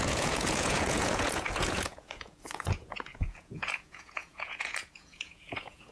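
Plastic zip-top bag being pulled open and crinkled, a dense crackle for about two and a half seconds, then only faint scattered rustles and small clicks as things are handled.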